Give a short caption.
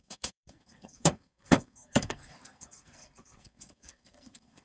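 Scattered sharp clicks and knocks of thin tinplate from a mustard-oil tin cabinet being handled.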